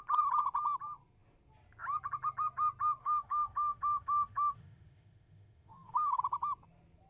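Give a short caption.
Zebra dove (perkutut) calling.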